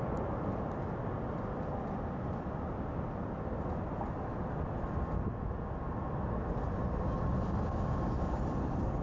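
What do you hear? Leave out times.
Lockheed C-5 Galaxy's four TF39 turbofan engines climbing away after takeoff: a steady deep jet rumble.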